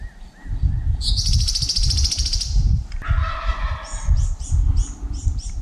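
Wild birds calling: a fast high trill for about a second and a half, then a lower, falling call, then a run of short high notes about four a second. A low rumble runs underneath.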